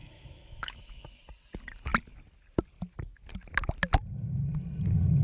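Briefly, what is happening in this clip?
Underwater sound picked up by a camera below the surface: water gurgling, with many irregular sharp clicks and knocks.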